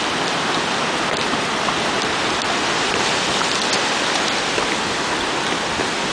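Steady rushing noise of sea surf breaking on rocks, with scattered light clicks at irregular intervals.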